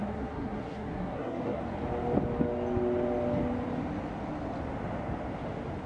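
Air horn of a NJ Transit Comet V cab car, a K5LA five-chime, blowing for a road crossing on an approaching train: the tail of one blast at the start, then one long steady chord from about a second in to about three and a half seconds in. Wind rumbles on the microphone throughout, with two short knocks in the middle of the long blast.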